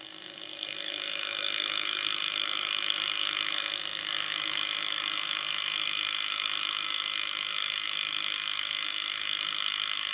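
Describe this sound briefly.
Pneumatic engraving handpiece buzzing steadily as its graver cuts into a coin.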